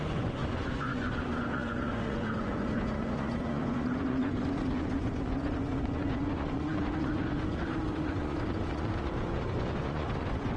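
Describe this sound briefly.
Club 100 racing kart's two-stroke engine at full throttle, heard on board.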